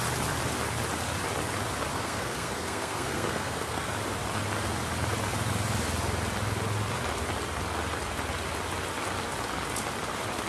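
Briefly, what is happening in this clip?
Heavy rain falling steadily on a street and pavement, an even hiss.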